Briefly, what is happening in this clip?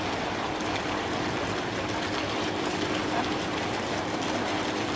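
Steady drone of a river towboat's diesel engines pushing barges at low speed, an even rumble with a few faint ticks.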